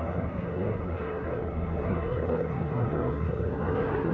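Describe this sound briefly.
Propeller-driven piston aircraft, CAC Boomerang fighters flying in formation with a twin-engine plane, droning overhead as a steady engine note that slowly lowers in pitch.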